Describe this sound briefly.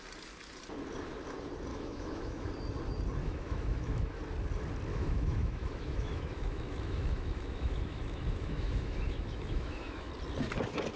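Bicycle on the move: steady tyre and road noise with rattles and occasional knocks.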